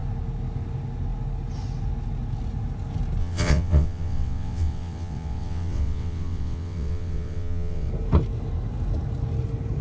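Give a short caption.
Inside a vehicle's cab while it drives slowly: a steady low rumble of engine and road.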